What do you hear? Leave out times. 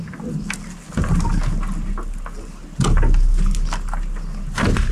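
Light clicks and rustles of fishing line and branches being handled while a limb line is tied to an overhanging branch from a small boat. Three duller knocks come in, each fading slowly.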